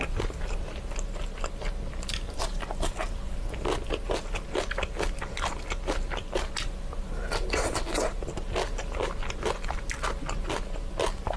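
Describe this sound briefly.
A person chewing crunchy food close to the microphone: a cold salad of julienned vegetables and glass noodles, with kimchi.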